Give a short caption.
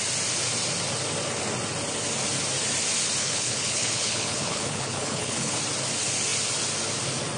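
Philips PowerPro Compact FC9331/09 900-watt canister vacuum cleaner switched on and running steadily at suction, its nozzle drawn back and forth over a carpet to pick up scattered rice. The steady rush swells and dips with the strokes.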